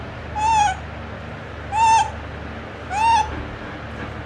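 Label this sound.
monkey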